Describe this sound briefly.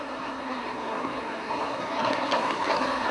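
Renault Trafic minibus driving over a gravel track, tyres crunching and crackling on the loose stones over a low engine hum.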